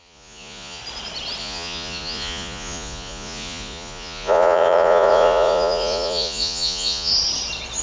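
Woodpecker drumming: one fast roll of rapid strikes on a resonant tree trunk, starting suddenly about four and a half seconds in and lasting about two seconds. Small birds chirp and twitter throughout.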